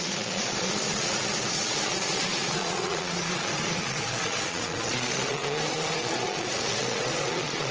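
Several small demolition-derby car engines running hard and revving, loaded as the cars shove against each other in the mud. Their pitch rises several times in the second half.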